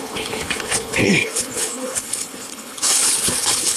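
Dwarf honey bees (ong ruồi) buzzing steadily at their nest in a rock hollow. Loud rustling and scraping starts about three seconds in, and there is a short vocal sound about a second in.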